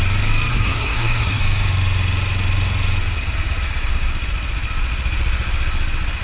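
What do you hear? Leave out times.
Kawasaki Ninja 300 parallel-twin engine heard from the rider's seat.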